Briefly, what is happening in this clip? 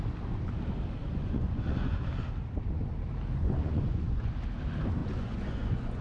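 Strong wind buffeting the microphone over choppy water lapping and splashing against the breakwater rocks.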